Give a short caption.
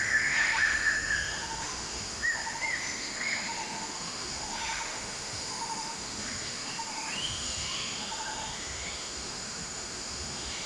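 Forest birds and insects.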